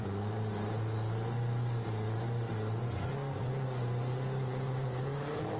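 Chevrolet Chevette drag car's engine running loudly at a steady held speed, its pitch stepping up slightly about three seconds in and shifting again near the end.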